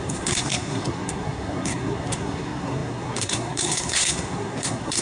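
Tiny plastic building bricks clicking and rattling as they are picked from a tray and pressed onto a small model: scattered light clicks, more frequent in the second half, over a low steady hum.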